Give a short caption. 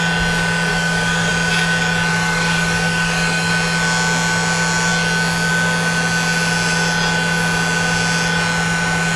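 Corded electric hair clippers buzzing steadily as they are run over the scalp, cutting hair down short.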